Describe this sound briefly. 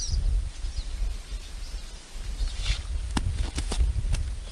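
Footsteps on hard-packed, slippery snow, over a loud, uneven low rumble of wind on the microphone. A few faint, high bird chirps come through now and then.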